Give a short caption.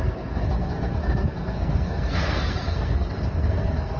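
GE ES44DC diesel-electric locomotives passing close by at the head of a freight train, their GEVO V12 diesel engines running with a steady deep drone.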